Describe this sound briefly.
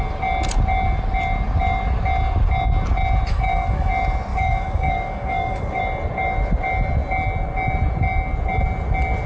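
Japanese level-crossing warning bell ringing in quick, evenly repeating strokes, signalling an approaching train.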